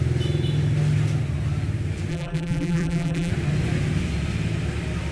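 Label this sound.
engine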